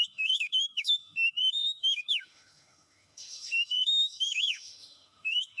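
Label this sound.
magpie-robin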